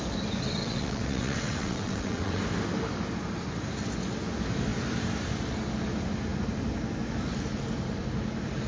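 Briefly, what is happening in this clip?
Steady engine and road noise of a moving car, heard from inside its cabin, with a low drone that holds level.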